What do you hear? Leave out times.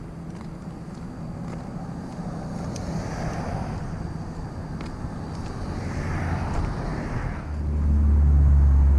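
Road traffic.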